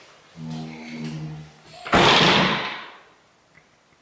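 A man's drawn-out, low voiced yawn-groan in two parts, followed by a loud rushing exhale that fades out within about a second: the sounds of a tired person.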